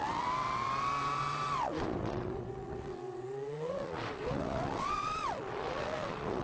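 FPV freestyle quadcopter's brushless motors and propellers whining, the pitch following the throttle. A high, steady whine drops sharply about one and a half seconds in, with a rush of air and prop noise. The pitch then climbs and falls several times in quick punches.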